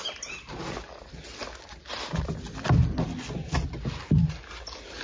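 Rustling and knocks as seedlings in soil-filled plastic bags are handled and set down in a plastic wheelbarrow, with two louder knocks about two and a half and four seconds in.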